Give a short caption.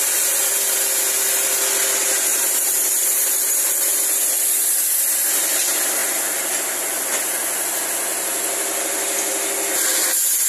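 Vertical band sawmill driven by a Fuso truck engine, running steadily while teak offcuts are fed through the blade.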